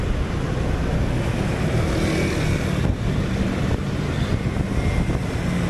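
Steady motorbike engine and road noise while riding in a stream of motorbike traffic.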